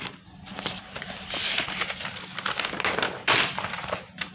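Paper rustling and crackling as notebook pages and a printed test-paper book are handled and turned, with two sharper crackles about three seconds in.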